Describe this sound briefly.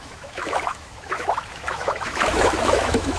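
Water splashing lightly around a swimming sea otter.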